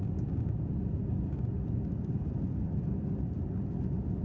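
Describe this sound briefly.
Steady low rumble of an airliner's jet engines and rushing airflow heard inside the passenger cabin during the climb-out after takeoff.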